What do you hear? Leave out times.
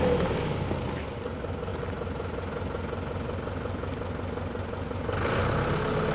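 ISEKI T625H 62 HP four-wheel-drive tractor's diesel engine running as the tractor is driven.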